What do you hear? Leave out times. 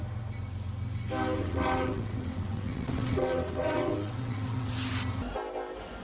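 Diesel locomotive multi-chime air horns sounding in several sequences of blasts, from different trains cut one after another. The first is a third-generation Nathan K5HL five-chime horn. Between and under the blasts, locomotive engines and a passing freight train's wheels rumble.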